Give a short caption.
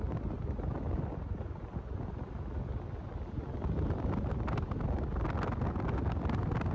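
A Hunter Dominion 44-inch ceiling fan running.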